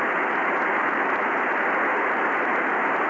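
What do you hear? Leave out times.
Steady hiss of AM radio static through a portable receiver's small speaker, cut off above and below like telephone-band audio.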